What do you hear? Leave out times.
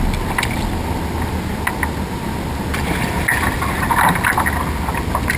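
Kayak paddling on calm water: the paddle blades dipping and splashing.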